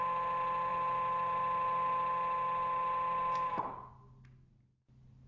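Brushless 150 W hub motor of an electric skateboard spinning its wheel freely in the air at the top of three speed settings: a steady electric whine that settles in pitch just after the start. About four seconds in it cuts off and fades away as the wheel winds down.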